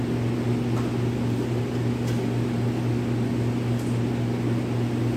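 Steady low electric hum with a fan-like rush behind it, from running workshop equipment; a few faint ticks.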